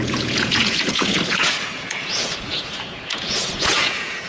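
A fishing rod cast from a bass boat: a swish through the air with a sharp snap about four seconds in, after a run of light clicks and taps.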